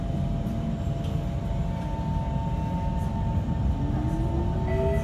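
Kawasaki C151 electric multiple unit pulling away from a station, heard from inside the car: a steady low rumble, a steady whine that comes in about two seconds in, and a rising whine from the traction motors near the end as the train gathers speed.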